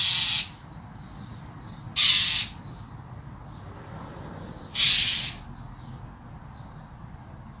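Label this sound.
songbird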